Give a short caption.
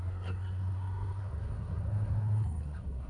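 Scania R143 500's 14-litre V8 diesel driving on the road, heard from inside the cab. Its deep engine note drops and swells again several times.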